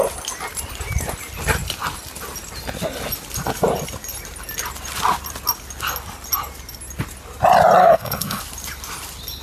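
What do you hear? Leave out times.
Dogs out on a walk: scattered short dog noises and small clicks of movement.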